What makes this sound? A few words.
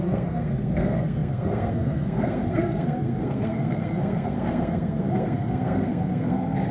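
race cars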